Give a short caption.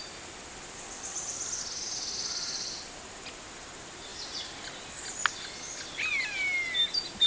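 Wild birds singing in the open, over a faint steady outdoor background.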